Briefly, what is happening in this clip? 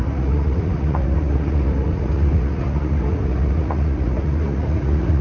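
Steady low rumble of a vehicle on the move.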